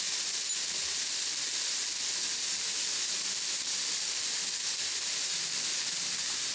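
Chopped onions sizzling in hot oil in a non-stick kadai: a steady frying hiss.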